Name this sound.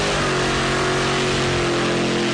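car engine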